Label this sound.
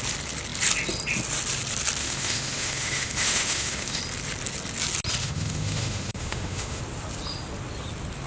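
crinkling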